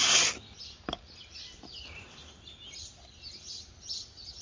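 A short stroke of 100-grit sandpaper rubbed by hand over the painted surface of a hollow-core door near the start, sanding down dried expanding foam, then a single click. Faint bird chirps follow.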